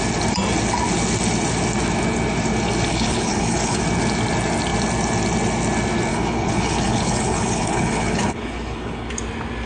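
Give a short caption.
Butter sizzling as it melts and foams in a hot nonstick frying pan: a steady hiss.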